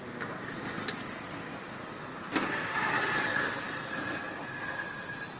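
Street traffic noise, with a louder vehicle sound carrying a steady high whine coming in suddenly partway through and easing off after about three seconds.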